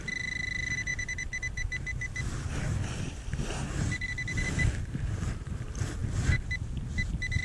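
Handheld metal-detector pinpointer sounding a high, steady alert tone that comes and goes, at times breaking into rapid pulses, as its tip is worked through loose soil, signalling metal close by. Wind rumbles on the microphone, with scrapes of soil under it.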